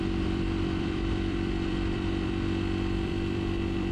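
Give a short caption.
Honda XR80R's single-cylinder four-stroke engine running at a steady pitch under way, heard from the bike. There is no change of revs through the stretch.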